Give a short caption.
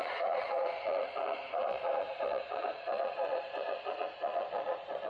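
Model steam locomotive sound from an HO scale Norfolk and Western Class A.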